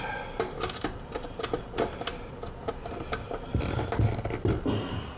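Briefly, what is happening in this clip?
Scattered clicks and taps of RCA plugs and wires being handled at a car amplifier's input end.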